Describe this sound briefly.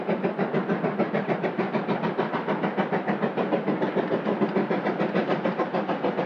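LNER Class B1 4-6-0 two-cylinder steam locomotive working a train, its exhaust beating in a rapid, even rhythm.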